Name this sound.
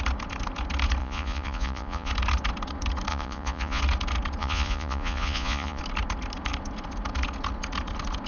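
keyboard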